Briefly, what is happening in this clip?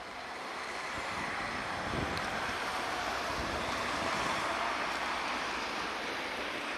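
Road traffic with heavy vehicles passing.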